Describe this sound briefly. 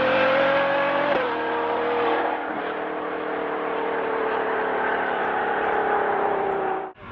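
Ferrari GTC4Lusso with a Novitec aftermarket exhaust accelerating hard.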